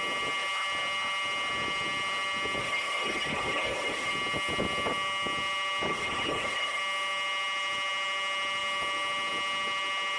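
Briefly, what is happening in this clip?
Electric pressure washer running with a steady high whine as it sprays rinse water.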